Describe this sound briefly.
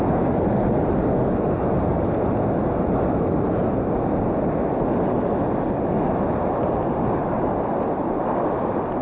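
Steady rushing wind and surf noise on a camera microphone in the ocean.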